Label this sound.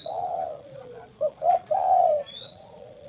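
dove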